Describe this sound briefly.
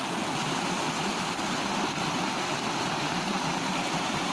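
Mountain stream water cascading over rocks in small falls into a pool, a steady rushing.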